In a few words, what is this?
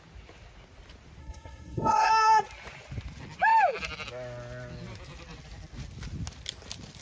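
sheep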